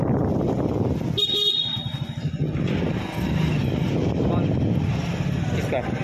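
A vehicle horn gives one short toot about one and a half seconds in, over steady vehicle engine rumble and traffic noise.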